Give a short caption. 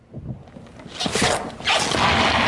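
Car tyre rolling over a plastic bottle.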